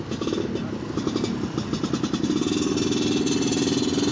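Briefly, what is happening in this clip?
Small motorcycle and scooter engines running at close range.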